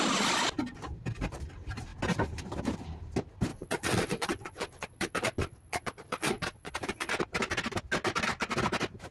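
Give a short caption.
Large angle grinder with a tile-cutting disc cutting through a ceramic tile along a marked line, loud and steady.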